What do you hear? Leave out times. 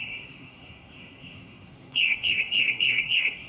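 Songbird singing.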